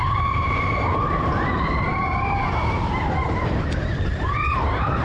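Big Thunder Mountain Railroad mine-train roller coaster running at speed: a heavy, steady rumble and wind buffeting the microphone, with riders whooping and screaming in several rising-and-falling cries, one near the end.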